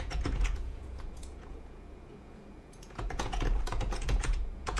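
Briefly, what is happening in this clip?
Computer keyboard typing in two short runs of keystrokes.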